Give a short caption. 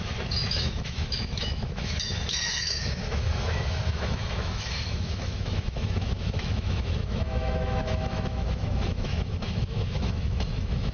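Freight cars, including gondolas and covered hoppers, rolling past close by. There is a steady low rumble, and the wheels click over the rail joints.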